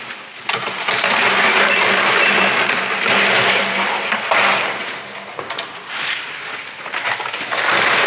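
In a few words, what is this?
metal chips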